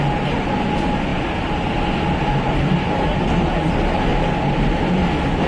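Prague Metro Line B train (81-71M stock) running at speed: a steady, loud rumble and rush of wheels on rail. A thin steady whine fades out about half a second in.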